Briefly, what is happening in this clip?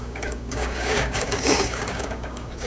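Plastic Lego Technic beams and pins clicking and snapping as they are pressed together by hand, in irregular sharp clicks with some rubbing and rattling between them.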